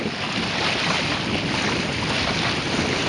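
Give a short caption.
Sea water rushing and splashing along the hull of a sailing yacht under way, with wind noise on the microphone.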